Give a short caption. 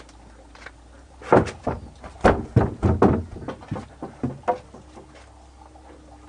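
Wooden boards knocking against one another and against a wooden bed frame as they are handled and set down.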